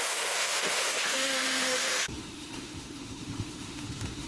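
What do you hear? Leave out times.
Chicken pieces sizzling and frying in hot oil in an old iron karahi over a wood fire.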